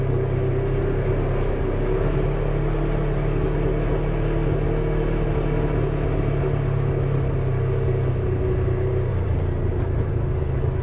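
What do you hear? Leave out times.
Polaris RZR side-by-side engine running under way on a muddy dirt trail, a steady drone whose pitch shifts a little as the throttle changes.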